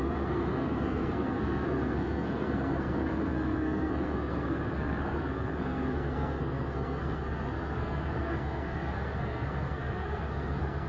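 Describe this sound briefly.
Combine harvester running at work, heard from inside its cab, as its unloading auger pours grain into a grain trailer.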